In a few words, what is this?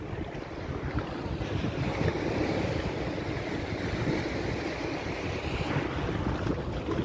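ocean waves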